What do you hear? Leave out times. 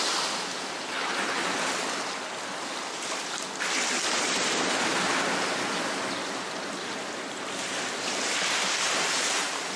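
Waves washing onto a reef-fringed beach.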